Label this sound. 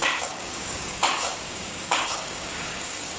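screwdriver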